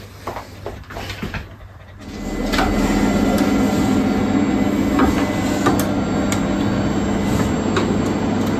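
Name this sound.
embroidery machine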